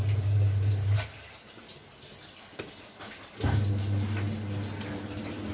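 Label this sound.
hum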